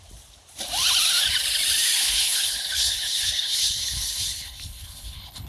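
RC monster truck's motor whining up in pitch as it takes off about a second in, then running at a steady high whine with a hiss from its tyres through dry leaves, slowly fading as the truck drives away.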